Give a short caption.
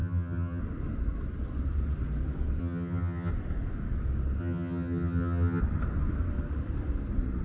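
City street traffic: a steady low rumble of passing vehicles with a constant background hiss.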